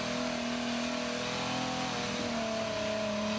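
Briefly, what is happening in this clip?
Rock buggy's engine revving hard under load as it climbs a rock ledge: the revs jump up from idle, are held high with two brief lifts off the throttle.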